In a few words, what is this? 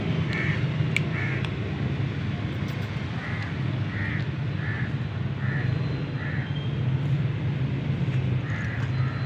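animal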